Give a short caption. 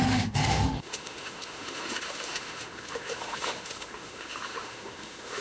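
A big cat roaring.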